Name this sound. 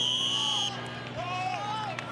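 whistle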